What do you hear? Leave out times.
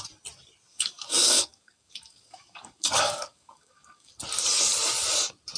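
A person eating pakhal (rice soaked in water) by hand: wet squishing of rice in water and chewing.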